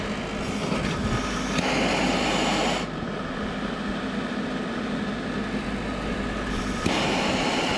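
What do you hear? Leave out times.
Gas soldering torch burning with a steady rushing hiss while a copper pipe joint is heated and soldered. The hiss thins out and comes back several times as the flame is worked on and off the joint.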